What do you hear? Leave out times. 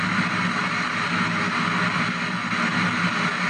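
P-SB7 spirit box sweeping down the FM band in reverse-sweep mode: a steady hiss of radio static chopped by the rapid station-to-station scan.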